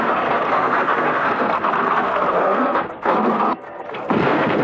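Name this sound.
rockslide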